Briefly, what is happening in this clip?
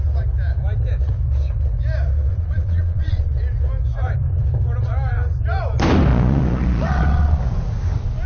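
Voices and a steady low rumble around a Slingshot reverse-bungee ride capsule.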